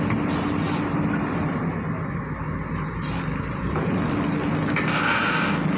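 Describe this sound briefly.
Excavator-mounted vibratory hammer clamped to a steel sheet pile, vibrating it down into the ground: a steady mechanical drone, mixed with the excavator's engine under load.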